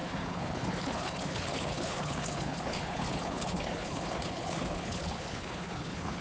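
Water pouring steadily from a plastic jug onto a potted plant, easing off a little near the end.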